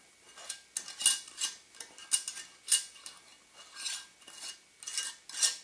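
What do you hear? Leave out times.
Metal kitchenware clinking and clattering.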